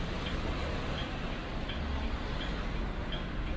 Outside the convenience store, Traffic sound, discharge
Binaural recordings, Sony PCM D100+ Soundman OKM II